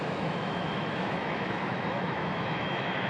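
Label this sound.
jet engine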